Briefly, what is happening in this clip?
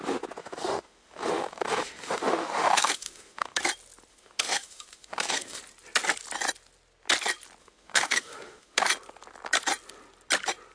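Ice being broken open at a frozen-over fishing hole.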